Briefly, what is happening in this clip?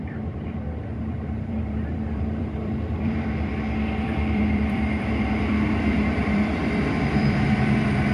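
Class 66 diesel-electric locomotive's two-stroke EMD V12 engine running under load as it hauls aggregate hopper wagons past.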